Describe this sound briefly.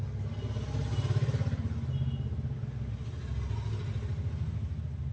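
A motor engine running with a low, steady rumble.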